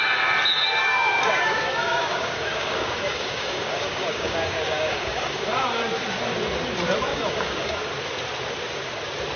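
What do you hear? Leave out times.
Voices calling out and chatting over the splashing of water polo players swimming and contesting the ball in an indoor pool.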